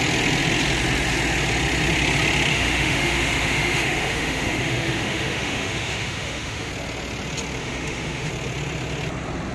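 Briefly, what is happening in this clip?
Kobelco hydraulic excavator's diesel engine running steadily as it digs and swings loads of soil.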